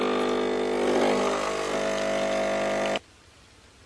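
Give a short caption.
A few sharp knocks and clicks.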